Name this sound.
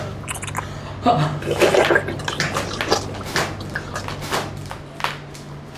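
gore foley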